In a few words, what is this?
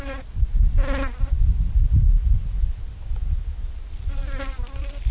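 insect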